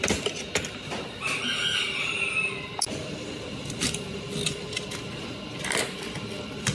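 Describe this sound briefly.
Sharp metal clicks and knocks from a screwdriver working the mounting screws of an amplifier's power transformer on a steel chassis, and from the transformer being lifted free.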